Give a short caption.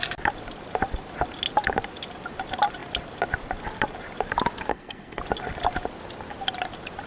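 Underwater ambience picked up by a camera in its housing.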